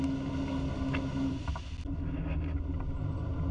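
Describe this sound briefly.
Wake-surf boat's inboard engine running steadily at surfing speed, a constant droning hum over the rush of the boat's wake.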